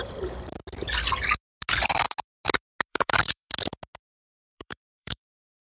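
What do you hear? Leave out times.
Water splashing and sloshing in a tub, with wet squelching, as chopped raw mutton is washed by hand.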